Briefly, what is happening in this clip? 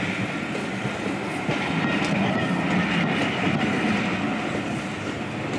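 Passenger coaches of a steam-hauled heritage train rolling slowly over a level crossing.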